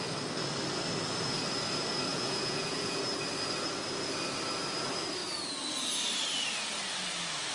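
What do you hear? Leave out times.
Multi-engine unlimited-class pulling tractor running at full power down the track.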